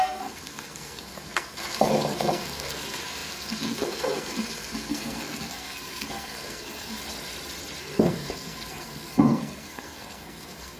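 Sliced onions and ginger-garlic paste sizzling and bubbling in hot oil in a pressure cooker, a steady hiss broken by a few brief louder bursts, the loudest near the end.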